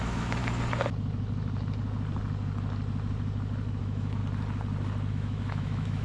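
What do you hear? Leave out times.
Pickup truck engine running at low speed while crawling a rocky shelf trail, a steady low drone.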